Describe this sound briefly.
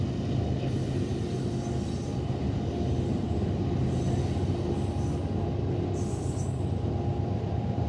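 Union Pacific grain train rolling past.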